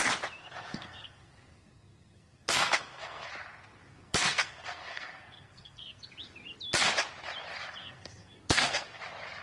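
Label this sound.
rifle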